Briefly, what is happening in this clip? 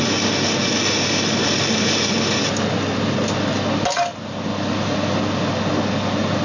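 Metal lathe running while it cuts hard steel, with steady machine noise throughout. First a solid carbide drill boring through the bar.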